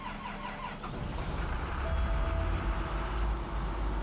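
New Holland CX combine harvester's diesel engine starting up and running, getting louder about two seconds in.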